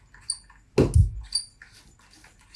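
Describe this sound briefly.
Threaded joints of a gooseneck phone holder being twisted apart and screwed back together: a run of short squeaks and clicks, thinning out later.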